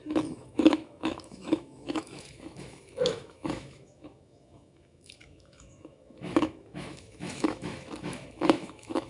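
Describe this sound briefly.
A person eating a crunchy snack close to the microphone.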